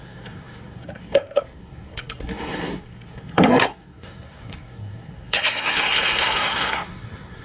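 A glass jar and its metal screw lid handled on a table: scattered clicks and knocks, a louder knock about three and a half seconds in, then a scrape lasting about a second and a half, and a single click near the end.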